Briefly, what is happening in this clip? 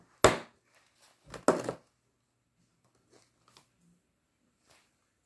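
Marker pens being handled on a tabletop: several sharp clicks and knocks in quick succession as pens are picked up, uncapped and set down.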